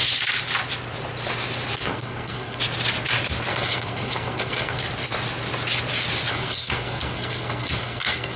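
Hands working with paper sheets and ink bottles on a tabletop: light rustling and scattered soft taps and clicks, over a steady low hum.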